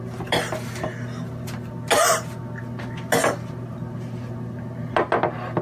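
A man coughing three times in short, rough bursts, the second the loudest. A few quick clicks of handling follow about four and a half seconds in, over a steady low hum.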